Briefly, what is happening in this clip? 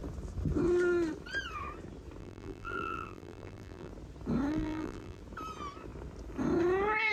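Four-week-old Ragdoll kittens meowing.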